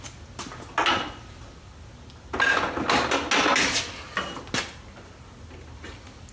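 Metal tools and parts clinking and rattling on a table saw: a short clatter about a second in, then a longer run of clanks from about three seconds to just past five.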